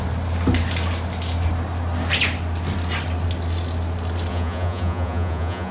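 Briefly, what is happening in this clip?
Steady low hum of a room air conditioner.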